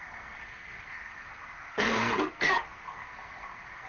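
A man clears his throat twice about halfway through, a long rough rasp and then a short one, over a steady background hiss.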